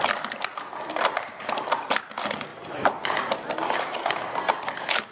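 Plastic sport-stacking cups clicking and clattering in a fast, irregular run as they are stacked up and brought down on a mat during a timed stacking sequence.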